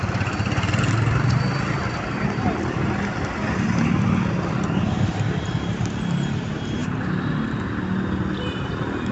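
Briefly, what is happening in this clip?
Street ambience.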